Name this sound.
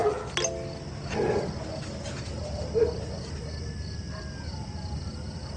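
dog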